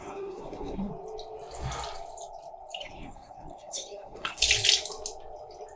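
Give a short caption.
Water splashing in a bathroom sink, with a string of separate splashes.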